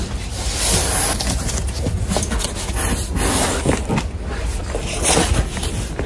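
Footsteps and light handling noise as a phone camera is carried through a room, with a few soft irregular knocks over a steady low room hum.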